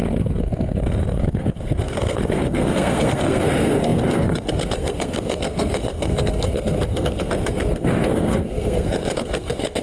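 Wind buffeting the camera microphone under a newly opened parachute: a steady loud rush that breaks into a rapid flutter from about four and a half seconds in until near the end.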